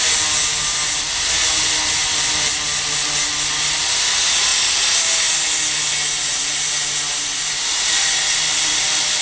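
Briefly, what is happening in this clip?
Electric angle grinder running continuously, grinding down the sharp points of screws protruding through a wooden pegboard frame. Its motor pitch wavers up and down as the disc is worked along.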